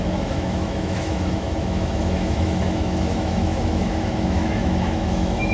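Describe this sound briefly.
SMRT C151 metro train running through a tunnel and into the next station, heard from inside the car by the doors: a steady rumble and hum.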